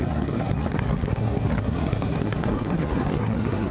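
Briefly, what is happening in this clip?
DJI Phantom 1 quadcopter's electric motors and propellers buzzing steadily, heard up close from the GoPro mounted on the drone, with wind rushing over the camera.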